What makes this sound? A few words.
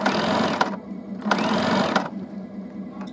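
sewing machine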